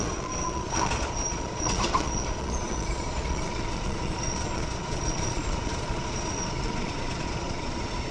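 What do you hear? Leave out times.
Ride inside a 1996 Nova Bus RTS transit bus.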